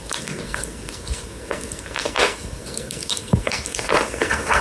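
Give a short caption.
A ferret gnawing and biting a hard chew stick: quiet, scattered crunches and clicks of teeth on the stick, with a few low thumps.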